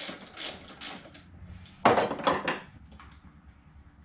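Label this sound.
ratchet wrench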